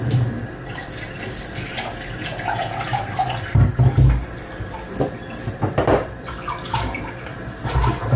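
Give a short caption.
Kitchen tap running into the sink while an orchid pot is scrubbed with a brush and rinsed under it, with several sharp knocks of pots against the sink.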